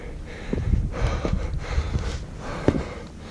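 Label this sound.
breathing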